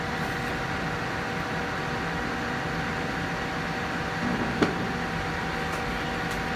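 Hanstar 493-MP smoke absorber's fan running steadily, a constant rush of air with a few held humming tones, drawing solder smoke into its activated carbon filter. A single short click about five seconds in.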